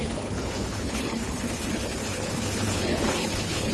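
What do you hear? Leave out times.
Automatic corrugated-box folder gluer starting up.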